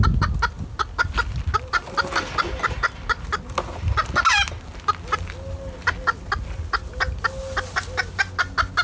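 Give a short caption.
Modern game bantam hen cackling.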